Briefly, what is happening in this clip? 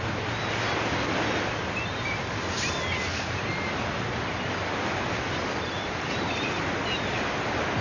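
Steady sea wash of waves against a seawall, with wind.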